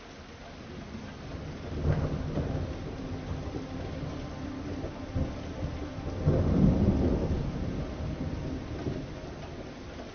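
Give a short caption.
Thunderstorm: steady rain with a long roll of thunder.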